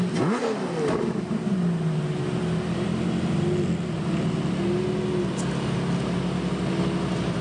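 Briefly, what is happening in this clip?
Ferrari LaFerrari Aperta's V12 engine idling.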